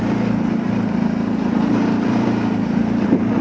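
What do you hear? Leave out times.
Kawasaki Brute Force 750 ATV's V-twin engine running steadily under way, its pitch rising and dipping slightly with the throttle.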